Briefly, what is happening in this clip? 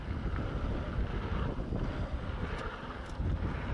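Wind rushing over a helmet- or bike-mounted action camera's microphone on a fast mountain-bike descent, with tyre noise on the dirt trail and frequent small clicks and rattles from the bike.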